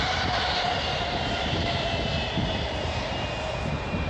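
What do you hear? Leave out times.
Jet engines of an Airbus airliner passing close.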